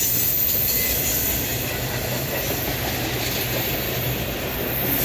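Railcars of a work train, flatcars loaded with track-maintenance machines, rolling steadily past on the rails: a continuous noise of steel wheels on track.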